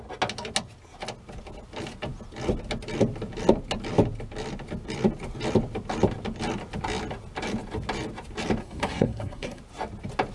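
Socket ratchet with an 8 mm socket clicking rapidly and unevenly as it backs out a screw holding the liftgate latch actuator motor.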